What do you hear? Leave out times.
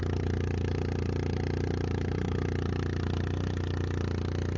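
BMW R 1250 GS Adventure's boxer twin started and run with its stock silencer removed, so it runs straight out of the open link pipe.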